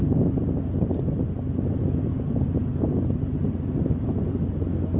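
Wind buffeting the phone's microphone on a moving ferry's open deck, over a steady low hum from the ship's engines.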